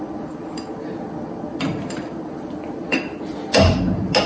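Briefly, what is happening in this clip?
A handful of faint clicks and knocks from the surface grinder's table travel stops being moved and set by hand.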